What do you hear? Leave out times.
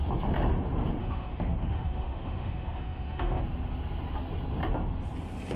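Mack garbage truck's diesel engine running, with repeated knocks and clanks from the truck's hopper and body.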